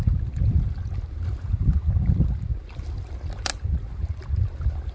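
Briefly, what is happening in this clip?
Wind buffeting the microphone in gusts, with scattered sharp clicks and snaps from a small twig-fed wood fire.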